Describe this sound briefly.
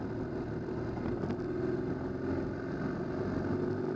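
Motorcycle engine running on a gravel road, heard from on board, its pitch rising and falling with the throttle, over a steady rush of road and wind noise.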